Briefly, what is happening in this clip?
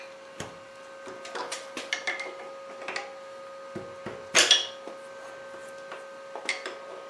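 Hammer and punch driving an eighth-inch steel roll pin through a gear and its shaft.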